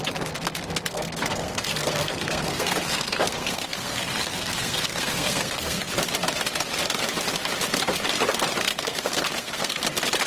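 Hail striking the roof and windshield of a moving vehicle, heard from inside the cabin: a dense, continuous clatter of many hits, with no let-up.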